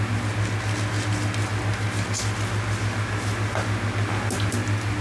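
Steady low electrical hum of a 12 V DC to 100 V AC step-up transformer running, with a few light clicks.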